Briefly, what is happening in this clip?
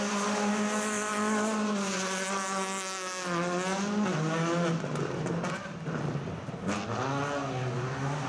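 Rally car engines at full throttle, the pitch climbing and dropping again and again through gear changes and lifts, heard from several cars one after another.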